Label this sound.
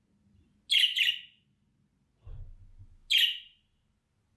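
budgerigar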